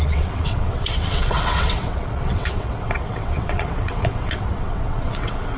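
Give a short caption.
Scattered small metallic clicks and taps of a screwdriver working the clip on the clutch supply pipe's connector at the slave cylinder, releasing it so the pipe can be eased out for bleeding.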